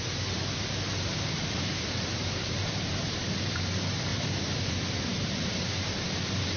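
Hot tub jets churning the water: a steady rushing hiss with a low hum underneath.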